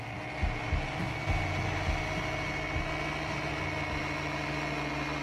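Electric rotary polisher running at a steady speed with a wool buffing pad, a constant high whine over a motor hum, while compounding oxidized paint. It cuts off abruptly near the end.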